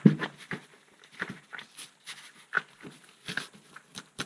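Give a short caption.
Gloved hands kneading and rolling a wet concrete mix packed with Cheerios into a log: irregular short squishing and rubbing noises from the lumpy mix and rubber gloves.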